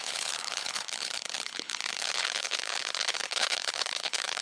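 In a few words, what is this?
firework fountain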